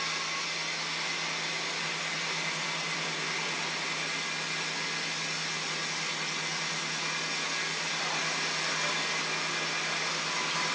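1989 Chevrolet Silverado 1500's throttle-body-injected engine idling steadily, freshly started after sitting for six years.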